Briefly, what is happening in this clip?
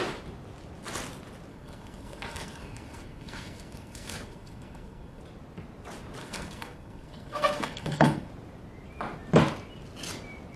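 Irregular clicks and knocks of model railway track pieces and small items being handled on a wooden baseboard, about ten in all.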